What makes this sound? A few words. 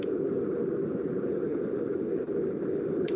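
background noise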